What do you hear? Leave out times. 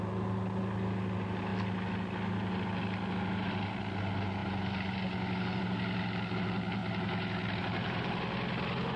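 An engine running steadily with a constant low hum.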